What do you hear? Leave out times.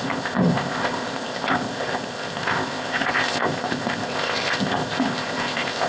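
A paddle dipping and pulling through calm harbour water, with drips and small splashes between strokes.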